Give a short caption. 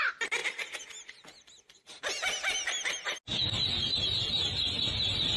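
A large crowd of ducklings peeping all at once.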